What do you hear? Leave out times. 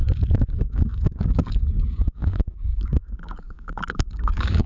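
Pool water splashing and sloshing against an action camera bobbing at the water's surface, heard as a loud low rumble broken by frequent, irregular sharp knocks.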